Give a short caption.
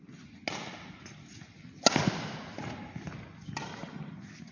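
Badminton rally.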